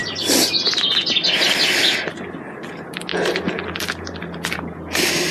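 Footsteps crunching and scuffing on a dry forest path of pine needles and leaf litter, with small birds chirping. Two louder rustling scuffs come about two seconds in and again near the end.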